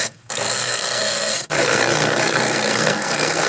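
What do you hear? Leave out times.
Wood lathe running with a gouge cutting a spinning glued-up block of offcuts, a loud scraping hiss over a steady motor hum. The cutting comes in several stretches that start and stop abruptly.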